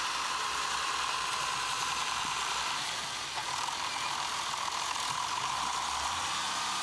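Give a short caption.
Diesel engine of a John Deere tractor running under load as it drives over a silage pit to compact the grass.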